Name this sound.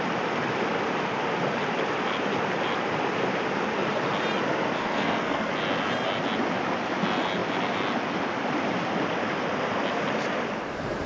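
stream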